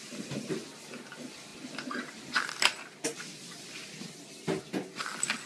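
Small plastic lids knocked and slid across a wooden floor by a kitten's paw: light clacks, bunched a little before halfway and again about three-quarters through.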